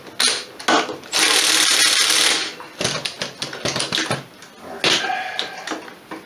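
Cordless power driver with a socket briefly spins a half-inch brake caliper bolt on an ATV, running for about a second after two short blips. Light metallic clicks of the socket and loosened bolt follow.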